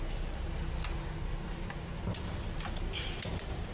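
Scattered sharp metallic clicks and taps, about five of them, from hand work on the engine as the spark plugs are being got at, over a steady low hum.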